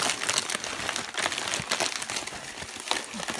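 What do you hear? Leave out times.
Gift wrap with silver stripes and a plastic mailer bag being crumpled and pulled open by hand: a dense run of crinkling and crackling with sharp little crackles throughout.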